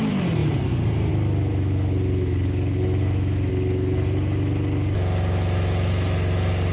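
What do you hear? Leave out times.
Honda CBR600 inline-four motorcycle engine in a home-built reverse trike, running and revving up and down repeatedly as the trike is driven.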